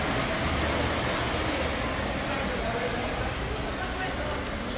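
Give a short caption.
Road traffic at a busy curbside under a concrete overpass: cars driving past and idling in a steady low rumble, with faint voices of people nearby.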